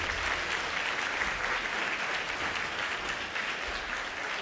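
Audience applauding in a large hall, a dense steady clapping that begins to ease near the end.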